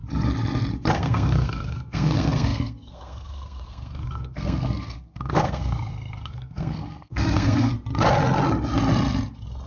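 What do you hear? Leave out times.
Big-cat roaring.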